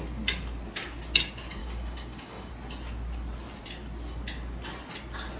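Eating sounds: scattered sharp clicks and smacks of chewing and metal chopsticks against the dishes, the loudest about a second in, over a steady low hum.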